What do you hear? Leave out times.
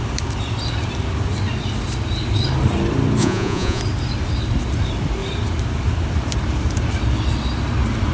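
Steady low rumble of wind buffeting the microphone, with faint high bird chirps and a few light clicks from hands handling the wire and electrical tape.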